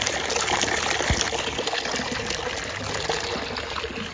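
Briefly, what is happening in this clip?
Water gushing from a pipe and splashing into a plastic tub.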